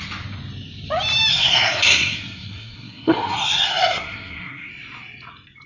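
Grey-and-white kitten meowing twice, two drawn-out calls about two seconds apart, each rising and then falling in pitch. A sharp click comes at the end of the first meow.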